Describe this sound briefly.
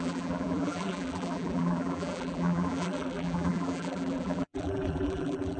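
A Shelby Cobra's V8 idling with an uneven, pulsing lope.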